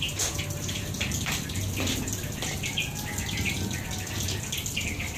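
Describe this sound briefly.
Rain falling with water dripping off the roof, and a few sharper drips now and then.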